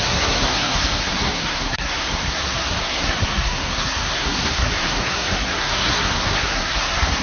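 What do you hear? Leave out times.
Surf breaking on the shore with wind buffeting the microphone: a steady rushing hiss over a low, gusty rumble.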